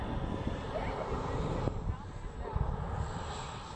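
Boeing turbine engine of a jet-powered portable toilet running, heard at a distance as a steady low rumble that swells and fades a little.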